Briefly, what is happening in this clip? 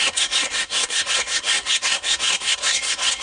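Hand saw cutting through wood in quick, even back-and-forth strokes.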